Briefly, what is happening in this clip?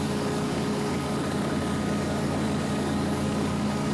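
Cummins 100 kW natural gas generator set, its Ford LSG-8751 V8 engine running steadily at its 1800 rpm governed speed: a constant, unchanging hum.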